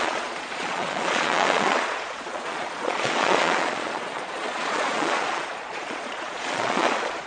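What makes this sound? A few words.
waves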